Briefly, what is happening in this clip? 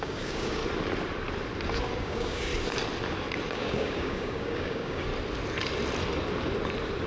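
Ice hockey skates scraping and carving on rink ice, with scattered sharp clacks of sticks and puck.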